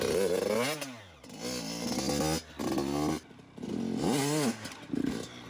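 Yamaha YZ85 two-stroke dirt bike engine revving up and dropping back several times, with a short lull about three and a half seconds in, as the rider works the throttle to lift into a wheelie.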